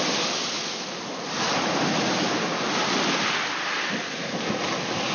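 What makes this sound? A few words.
sea waves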